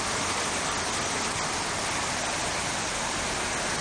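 Floodwater of a river in spate rushing and churning past, a steady unbroken noise of turbulent water.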